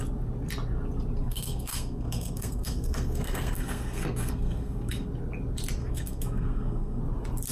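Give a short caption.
Snow crab leg shells being cracked, snapped and picked apart by hand and teeth, with scattered sharp cracks and crunches and some chewing.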